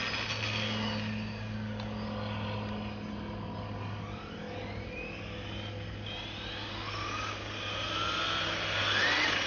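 Brushless electric RC car (MCD W5 with a TP5860 brushless motor) running down the street in the distance, its motor whine rising and falling in pitch as it speeds up and slows. Near the end the whine grows louder as the car comes back toward the microphone.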